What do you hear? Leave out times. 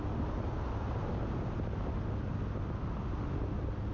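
Toyota MR2 Spyder's twin-turbo 1MZ-FE V6 driving at speed.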